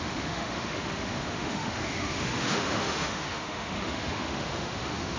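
Ocean surf breaking and washing through shallow water, a steady rushing with a louder surge of foaming water about two and a half seconds in.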